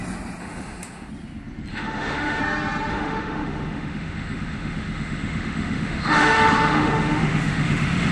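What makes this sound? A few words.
train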